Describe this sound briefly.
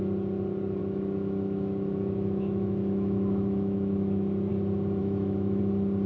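Small passenger ferry's engine running steadily as the boat gets under way, a constant low drone with a strong hum.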